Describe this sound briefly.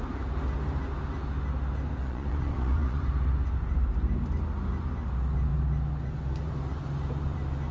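School bus engine droning steadily with road noise, heard from the driver's seat of the moving bus.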